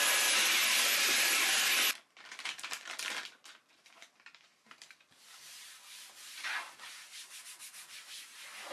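A loud steady hiss with a faint high whine cuts off abruptly about two seconds in. After it, plastic bottles and containers are handled and shuffled, with rubbing, scraping and light knocks.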